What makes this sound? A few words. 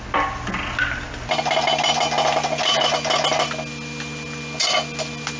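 car lift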